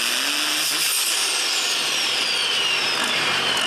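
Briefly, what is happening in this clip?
Turbocharged diesel pulling tractor running hard under the load of the sled.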